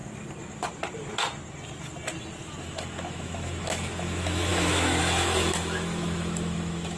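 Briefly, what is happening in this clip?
Plastic housing halves of a hand mixer clicking as they are pressed and fitted together: a series of sharp, separate clicks over a faint low hum.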